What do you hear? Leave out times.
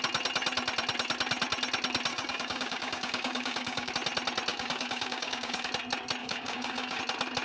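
Crash barrier post-driving machine hammering steel posts with rapid, evenly repeated blows over its running engine.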